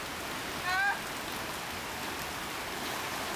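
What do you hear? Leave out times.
Steady rushing wash of rain and moving floodwater, an even noise that holds at one level throughout.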